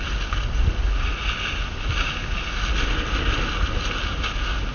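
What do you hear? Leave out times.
Crinkling and rustling of a paraglider wing's nylon fabric as it is bunched up by hand, over a low rumble of wind on the microphone.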